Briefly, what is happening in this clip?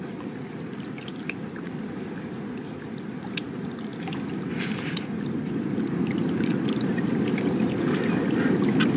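Lake water lapping and sloshing gently around two people standing in it.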